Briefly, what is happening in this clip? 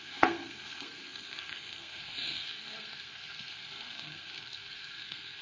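Mutton liver pieces sizzling steadily in oil in a nonstick frying pan.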